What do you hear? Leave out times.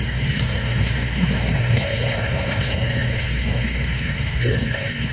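Stick-welding (shielded metal arc) arc on a steel pipe joint.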